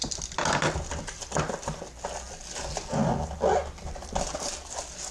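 A shrink-wrapped trading-card blaster box being handled and unwrapped: a few sharp clicks and taps in the first two seconds, then soft rustling of plastic wrap.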